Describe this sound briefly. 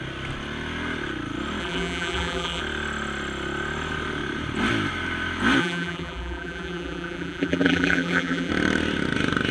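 ATV engine revving up and down.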